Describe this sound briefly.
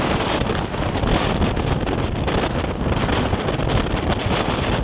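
Storm-force wind buffeting the microphone: a loud, continuous rush that swells and eases a little, with brief lulls. Heavy surf breaking on the rocky shore lies beneath it.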